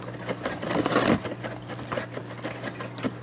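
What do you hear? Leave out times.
Cat's paws tapping, batting and scraping on a cardboard box as a toy mouse is pushed up and down through holes in its lid.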